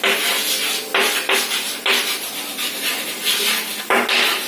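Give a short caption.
Chalk writing on a chalkboard: a series of strokes, each beginning with a sharp tap of the chalk on the board and trailing off into a short scratch, about seven in all.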